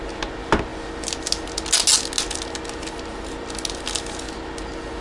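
Hands handling hard plastic coin holders and packaging on a tabletop: scattered clicks and taps, with a short crinkle about two seconds in.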